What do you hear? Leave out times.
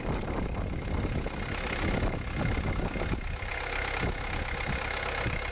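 Diesel engine idling steadily while it runs on injector cleaner drawn from a small bottle in place of the fuel tank, flushing the injection circuit.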